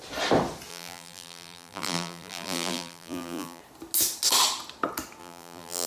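Aluminium Cass Light beer can opened by its pull tab: sharp cracking clicks about two-thirds in, then a short fizzing hiss, after a few light knocks.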